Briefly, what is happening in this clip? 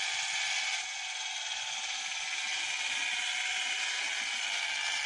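Diesel pickup engine running hard at full throttle as it drags a weight-transfer pulling sled.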